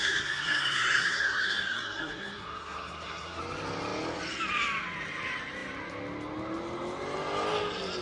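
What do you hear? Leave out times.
Dodge muscle cars drifting in circles on a skidpad: tyres squealing and engines revving up and down in repeated swells.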